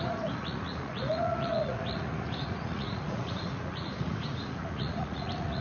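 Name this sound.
bird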